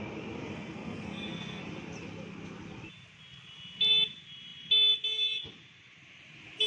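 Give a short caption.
Steady outdoor street background noise.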